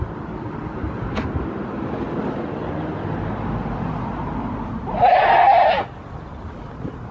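A goat kid bleats once at close range, a loud call of just under a second about five seconds in.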